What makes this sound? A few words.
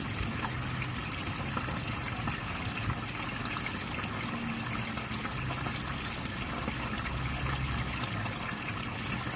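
trickling water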